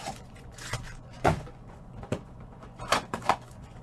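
Trading-card packs being handled and set down on a table: about five short taps and rustles, a second or so apart.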